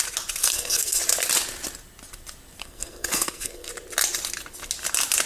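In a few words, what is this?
card pack wrapper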